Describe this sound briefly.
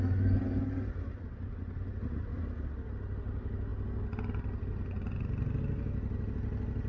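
Motorcycle engine running at low, steady revs while riding off-road, with a few brief throttle openings.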